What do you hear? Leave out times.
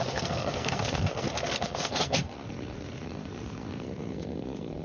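Small gas engine of lawn equipment running steadily.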